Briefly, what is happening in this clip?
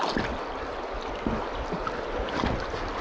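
Steady rush of a flowing river's current.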